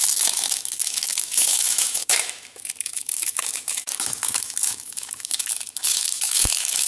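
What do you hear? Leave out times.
Clear plastic bags crinkling and crackling as they are pulled off hexagonal sheets of neodymium magnetic balls.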